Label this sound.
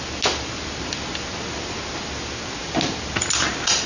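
handling noise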